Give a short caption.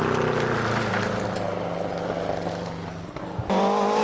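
Rally cars at full throttle on a gravel stage, in three cuts. In the first, a Subaru Impreza's engine revs hard and fades as it pulls away.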